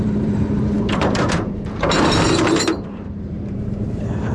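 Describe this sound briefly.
Flatbed tow truck running with a steady hum, with clinks and knocks of the steel winch cable against the diamond-plate deck.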